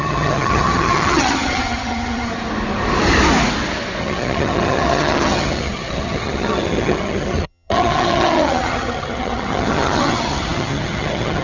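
Several race cars passing at speed one after another down the straight. Each engine note swells, then drops in pitch as the car goes by.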